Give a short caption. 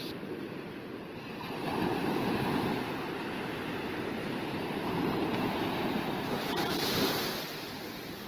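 Black Sea surf breaking and washing up a sand beach in a rough sea.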